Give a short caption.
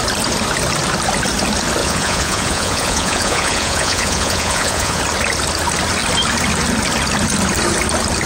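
A stream running steadily, a continuous rush of flowing water.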